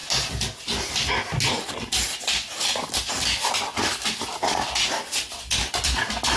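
Dogs moving about on a hardwood floor: irregular soft clicks of claws, with rustling close by.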